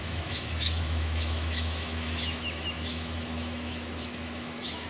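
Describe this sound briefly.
Small birds chirping over a low steady hum.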